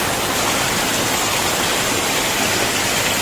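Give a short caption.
Heavy rain falling steadily on a corrugated roof and dense foliage, with runoff pouring off the roof edge. A dense, even hiss with no breaks.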